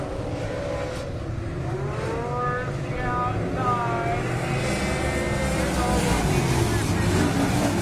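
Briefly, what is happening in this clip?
A pack of dirt late model race cars running flat out on a dirt oval.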